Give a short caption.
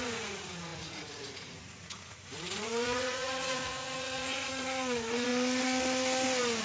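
Homemade push mower's 775 DC motor spinning its cutting blade: a high whine that dips in pitch each time the blade bogs down in tall grass.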